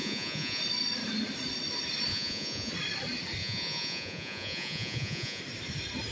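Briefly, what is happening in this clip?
Train wheels squealing on the rails, several high-pitched squeal tones sounding at once and wavering slightly over a low rolling rumble.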